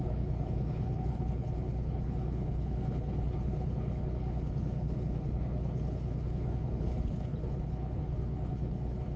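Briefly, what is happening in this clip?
Semi truck cruising at highway speed, heard inside the cab: a steady engine drone with a few constant tones over tyre and road noise.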